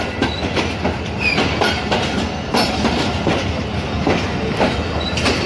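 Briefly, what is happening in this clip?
Passenger train coaches rolling past close by, with a steady rumble and a continual irregular clatter of wheel clicks over the rail joints.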